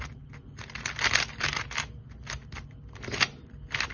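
Moyu WRM V10 3x3 speedcube being turned fast during a solve: bursts of quick plastic clicking and clacking from the layers, with short pauses between bursts. The cube is new and not yet lubricated.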